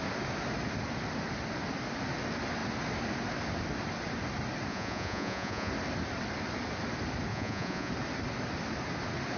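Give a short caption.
Bad Gastein waterfall on the Gasteiner Ache: heavy white water pouring down a steep rocky cascade, a loud, steady rushing.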